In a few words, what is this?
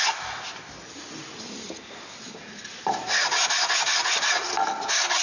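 sanding board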